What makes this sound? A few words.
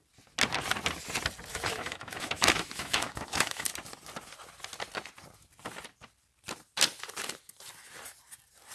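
paper rustling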